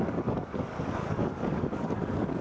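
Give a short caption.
Heavy wind buffeting the microphone of a camera travelling along a road, with vehicle noise running underneath.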